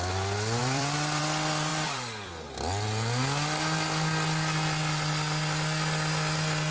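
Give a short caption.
Gas-powered ice auger drilling through lake ice.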